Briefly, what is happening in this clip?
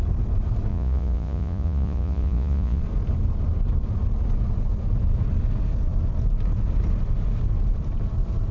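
A car driving on a wet road, heard from inside the cabin: a steady low rumble of engine and tyres.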